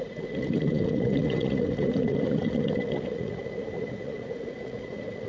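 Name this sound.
diver bubbles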